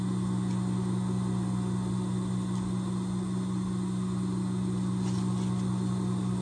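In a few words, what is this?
sewing machine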